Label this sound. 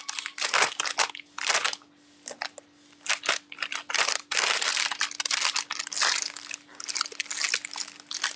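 plastic wrapper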